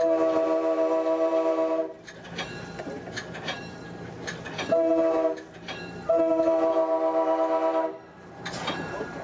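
Budd RDC railcar's Nathan K5L five-chime air horn sounding for a grade crossing: a long blast, a short one, then another long one, heard loud from inside the cab. Between the blasts the wheels click over rail joints.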